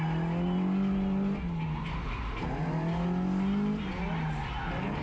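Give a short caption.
Toyota AE86 Corolla's four-cylinder engine revving up and down over and over through drift after drift, heard from inside the car, with the hiss of tyres sliding underneath.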